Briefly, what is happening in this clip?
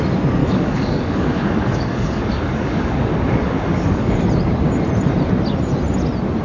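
Outdoor city ambience: a steady low rumble of distant traffic.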